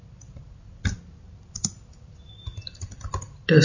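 Computer keyboard keys clicking: a few scattered key presses, then a quick run of keystrokes about three seconds in.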